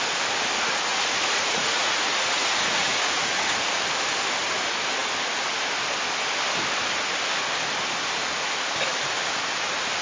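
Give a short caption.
Surf breaking on the shore: a steady, continuous rush of waves with no single crash standing out.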